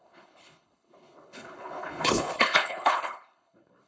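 A homemade UTV flatbed dump bed, white oak boards in an angle-iron frame, being tipped up by hand on its pivot pins: a building scrape and rattle, then several sharp metallic clanks with a brief high metal ring about two to three seconds in.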